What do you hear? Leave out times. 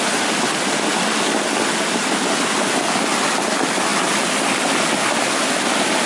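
An architectural waterfall: many thin streams of water falling from a building's overhang and splashing into a shallow pool below, making a steady, even hiss.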